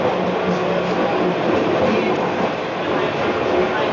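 Bombardier Innovia Metro Mark 1 people mover car running along its guideway, heard from inside the car: a steady running noise of steel wheels on the rails with a low motor hum.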